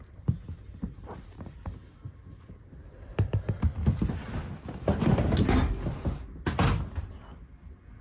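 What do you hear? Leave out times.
Handling noises.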